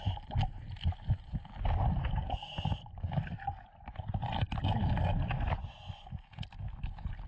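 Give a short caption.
Underwater gurgling and bubbling of river water heard through a submerged camera, irregular and churning, with a few scattered clicks and knocks.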